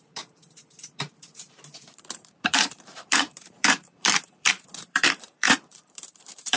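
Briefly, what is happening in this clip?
Metal cutlery clinking and clattering as spoons, forks and knives are put into a plastic drawer organiser.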